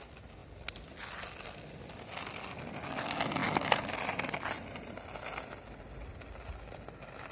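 Skateboard wheels rolling on asphalt. The rumble grows louder as the board passes close about halfway through, then fades as it rolls away, with a sharp click early on.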